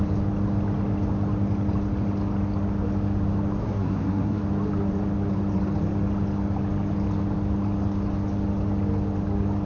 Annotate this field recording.
electric current station hum close to the little creek Tiefenbach, which gave this village its name.